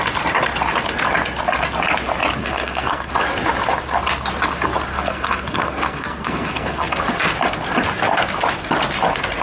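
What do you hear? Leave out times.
A bear eating thick grain porridge.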